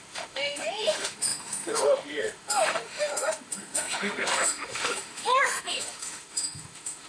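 People talking, with voices running through the whole stretch but too indistinct to make out words.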